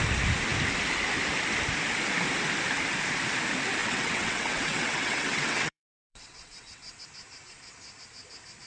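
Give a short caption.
Fast-flowing spring-fed stream rushing steadily.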